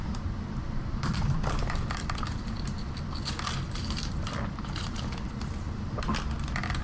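Irregular small clicks, taps and crinkles of a toy's cardboard-and-plastic packaging being handled and pulled apart, busier about a second in, over a low steady room hum.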